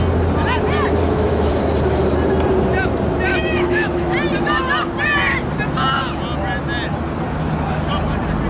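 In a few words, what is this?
shouting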